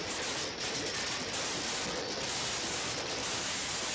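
A steady rushing, hissing noise with no distinct crashes or knocks in it.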